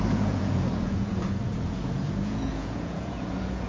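A steady, low mechanical drone with faint wavering low tones.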